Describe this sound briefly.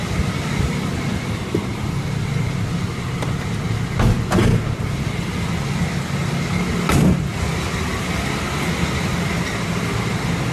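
1988 Chevrolet Monte Carlo's 4.3-litre V6 idling steadily.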